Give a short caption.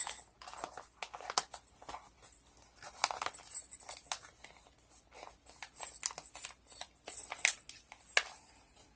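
Clear plastic sleeves and cellophane crinkling and rustling as they are handled, with many small sharp clicks and crackles.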